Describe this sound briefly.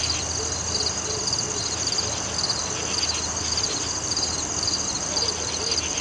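Steady chorus of crickets and other insects.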